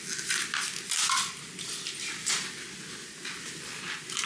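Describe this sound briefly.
Plastic pouch of liquid herbal medicine being torn open and crinkled in the hands.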